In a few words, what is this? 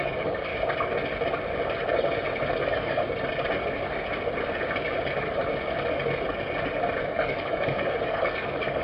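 background noise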